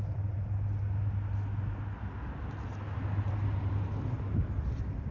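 Road traffic: a vehicle going past on the road, its tyre and engine noise swelling and fading around the middle, over a steady low hum.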